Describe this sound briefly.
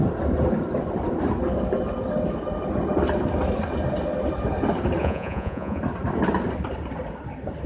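Articulated Tatra tram running across a tram junction, its wheels rumbling and clattering over the rail joints and points, with a faint steady whine.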